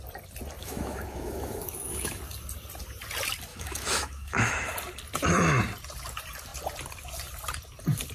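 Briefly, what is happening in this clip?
Shallow canal water trickling and splashing as hands grope through it for freshwater prawns, with a few short, louder sounds scattered through it.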